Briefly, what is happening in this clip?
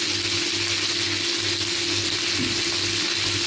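Marinated mutton rib chops shallow-frying in a little oil in a flat pan, with a steady, even sizzle.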